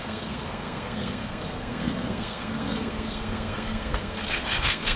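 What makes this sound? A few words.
scraping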